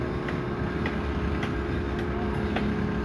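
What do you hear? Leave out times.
Steady outdoor background hum with a few constant tones, broken by irregular sharp clicks and knocks.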